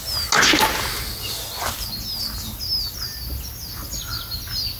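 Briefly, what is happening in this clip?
Small songbirds chirping in quick series of short high notes, over a low rumble of wind on the microphone.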